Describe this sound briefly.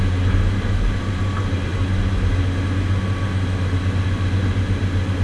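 Caterpillar 345C UHD demolition excavator's diesel engine running steadily under hydraulic load, heard from inside the cab as a low, even hum while the boom and shear are worked.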